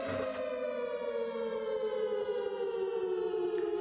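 Air-raid siren winding down, one long tone sliding slowly down in pitch.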